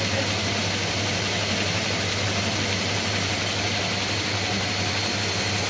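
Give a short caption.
Belt-driven ABS plastic-flake washing machine running: the electric motor drives a V-belt and a large pulley that spin the agitator, churning plastic flakes in foamy water. The result is a steady hum under a constant rushing noise.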